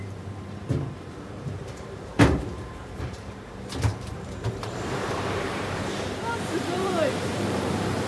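A few sharp knocks and footfalls while climbing steel stairs. About four and a half seconds in, the steady noisy rush of gondola lift station machinery rises and holds, with a few short squeals.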